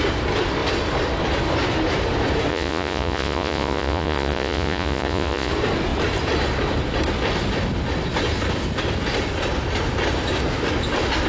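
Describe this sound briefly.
Loaded freight cars of a sand train rolling past.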